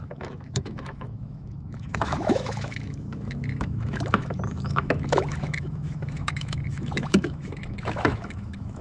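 Sounds of a fishing kayak on the water: a run of short knocks and clicks and a few splashy swishes, over a steady low hum.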